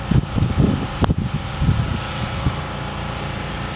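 Wind buffeting the microphone in irregular low gusts over a steady engine drone, with a single sharp click about a second in; the gusts die away after about two and a half seconds, leaving the even drone.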